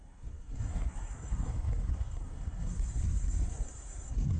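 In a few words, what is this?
golf club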